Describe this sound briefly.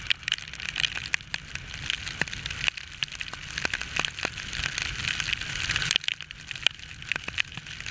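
Heavy rain spattering on the camera in a dense hiss of fine ticks as a motorcycle rides through the downpour, over a low rumble of wind and the bike.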